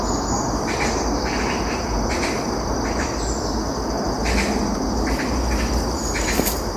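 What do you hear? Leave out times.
Steady, unbroken high-pitched trilling of insects in a bamboo grove, over a low rumble. Scattered soft rustles and crackles and a few short, high chirps come and go.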